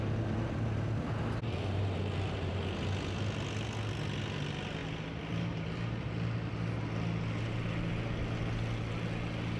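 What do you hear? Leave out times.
Antique pulling tractor engine idling steadily at the sled, not under load.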